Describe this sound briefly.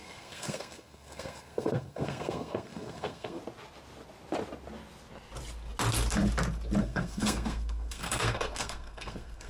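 Scattered thuds and knocks of a small box and other objects being handled at workshop shelves.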